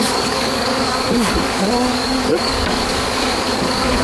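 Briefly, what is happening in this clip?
Honeybees buzzing around an opened package of bees, single bees passing close with a hum that wavers up and down in pitch.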